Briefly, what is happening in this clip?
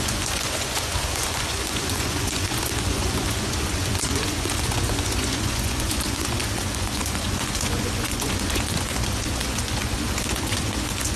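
Steady rain falling on tree leaves, a continuous hiss with many separate drop taps scattered through it.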